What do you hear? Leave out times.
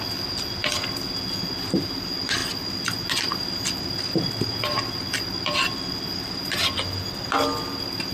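Cassava leaves in a coconut-milk sauce bubbling in an aluminium wok.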